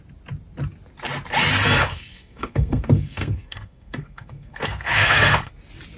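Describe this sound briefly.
A small power screwdriver or drill running in four short bursts, backing out the screws of an angle grinder's gear housing, with clicks and knocks of metal parts being handled between them.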